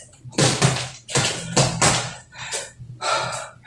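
Fists punching a mattress in quick, uneven bursts of dull thuds, mixed with sharp, hard exhaled breaths from the boxer.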